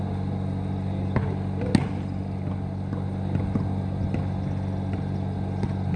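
Basketball impacts on an outdoor court: two sharp knocks about half a second apart, a second in, the second the louder, then a few fainter bounces, over a steady low hum.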